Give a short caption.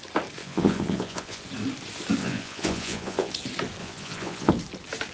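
Irregular wet knocks and squelches as a hand works oily ground sesame paste in the mortar of a camel-driven wooden oil mill, around its turning wooden pestle.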